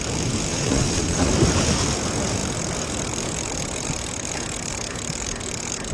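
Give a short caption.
Ocean surf washing and churning against jetty rocks.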